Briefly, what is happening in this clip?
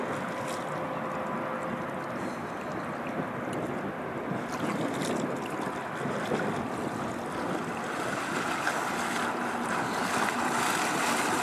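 Rhine river water washing and lapping, with wind on the microphone.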